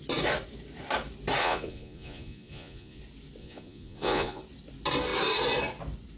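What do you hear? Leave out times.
A metal spoon scrapes and knocks against a large metal pot as seasoned rice is stirred over the heat, with a light sizzle from the browning rice.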